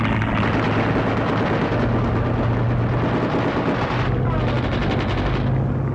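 Piston-engined bomber droning steadily in flight, heard from inside the cockpit: a constant low engine hum under dense engine and propeller noise.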